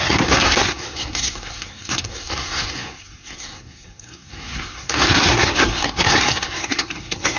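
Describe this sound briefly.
Paper takeout bags crinkling and rustling as they are handled and folded, a McDonald's paper bag among them, in irregular bursts.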